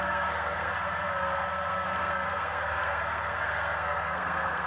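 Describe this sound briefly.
Blade 350 QX quadcopter's electric motors and propellers whirring steadily in flight, a high whine that wavers slightly in pitch over a low rumble, heard from the GoPro mounted on the quadcopter.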